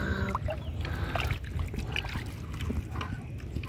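Water splashing and sloshing in the shallows as a large hooked fish is hauled along the line to the bank, scattered small splashes over a steady low rumble. A brief voice-like call sounds at the very start.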